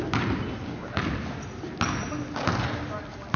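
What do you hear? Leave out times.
A basketball bouncing on a hardwood gym floor again and again, with voices and short high squeaks echoing in a large gym.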